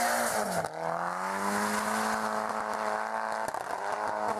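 Drift car's turbocharged CA18DET four-cylinder engine held at high revs as the car slides sideways, with a rush of tyre squeal and scrub. The engine note dips briefly about a second in, then holds steady.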